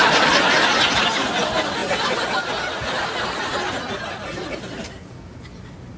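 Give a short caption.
Studio audience laughing.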